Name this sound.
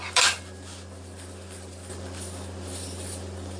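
mixing bowl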